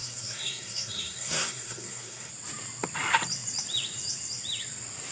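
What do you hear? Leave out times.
Light clicks and knocks of small metal parts being handled on a partly assembled Motoyama 6200 chainsaw engine while the piston-pin circlip is fitted.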